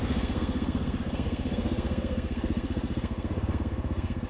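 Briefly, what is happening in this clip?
Yamaha XT 600's single-cylinder four-stroke engine running steadily, with an even, rapid beat of firing pulses.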